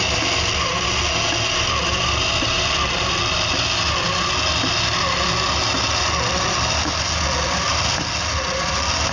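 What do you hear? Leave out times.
Motorized Meccano model pile driver running: a small electric motor whirs steadily through its belt and gear drive.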